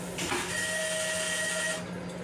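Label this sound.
vacuum toilet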